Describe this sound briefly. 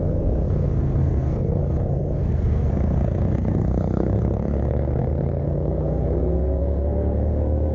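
Racing ride-on lawn mower's engine running hard, heard from the driver's seat, its pitch rising and falling repeatedly as the throttle opens and eases.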